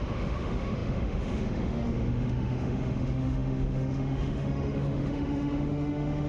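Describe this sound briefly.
Historic 1914 tram running along street track, heard from inside its cab: a steady rumble of wheels on the rails and the car's running gear.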